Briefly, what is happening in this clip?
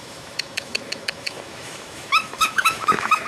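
Rough collie puppies at play.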